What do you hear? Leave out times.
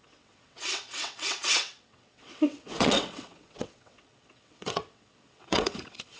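Hands rummaging through a soft fabric tool bag: rustling and shuffling, with tools knocking and clunking together.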